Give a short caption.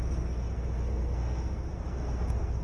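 Steady low rumble of wind buffeting the microphone and sea water slapping against the hull of a small boat.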